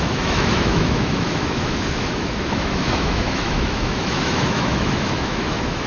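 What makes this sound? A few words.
ocean surf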